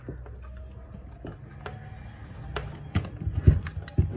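Hot air gun control module, handpiece and cable being handled on a wooden workbench: irregular taps, knocks and clicks of hard plastic and metal parts, growing busier and louder in the second half.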